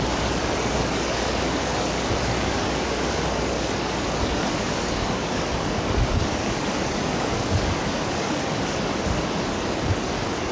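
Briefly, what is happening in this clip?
Steady rush of a river's water cascading over rocks.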